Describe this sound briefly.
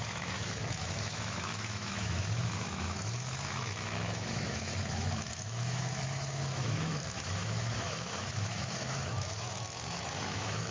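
Several demolition derby cars' engines revving hard over and over, their pitch rising and falling as the cars accelerate and ram each other.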